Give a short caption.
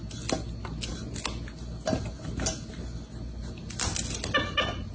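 Irregular crisp clicks and snaps of fresh green beans being broken and trimmed by hand.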